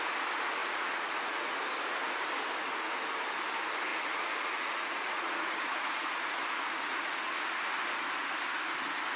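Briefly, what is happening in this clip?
Steady rushing outdoor background noise.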